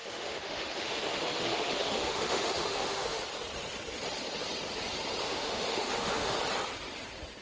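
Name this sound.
ocean waves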